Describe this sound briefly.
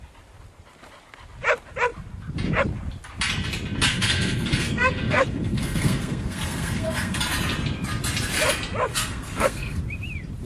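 Sheep bleating now and then.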